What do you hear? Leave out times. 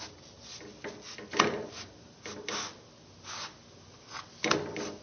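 Coconut polis being turned over by hand on an iron dosa griddle: soft, scattered scrapes and rustles of the dough sliding on the pan.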